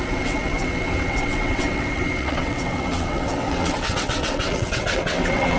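Inverter resistance spot welder running with a steady hum and a thin high whine. A quick run of clicks and taps comes about four seconds in, as the welding gun's copper electrodes are set against the sheet-metal panel.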